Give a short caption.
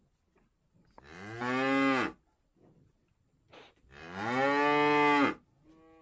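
Cattle mooing repeatedly.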